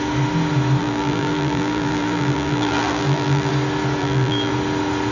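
Hydraulic power unit of an Amada FBD-8025 NT press brake running: a steady electric motor and pump hum with a lower layer that swells and fades unevenly.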